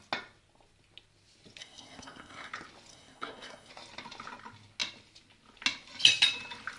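A hand scooping and sweeping grated cauliflower rice and chopped vegetables across a stainless-steel plate: soft scraping and rustling, with sharp clinks of steel now and then and a louder cluster of clinks about six seconds in.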